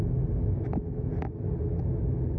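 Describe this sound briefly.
ATR 72 turboprop engine and propeller heard from inside the cabin while the aircraft taxis after landing: a loud steady drone with low humming tones.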